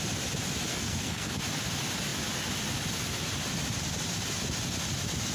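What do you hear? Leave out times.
Steady rush of river water tumbling over rocks into a pool, an even roar with no breaks.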